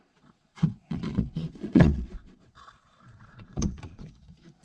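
Hands working the rear storage compartment lids and carpet of a 1971 Corvette: a few knocks and thumps, the loudest about one and a half seconds in, with rubbing and scraping between them.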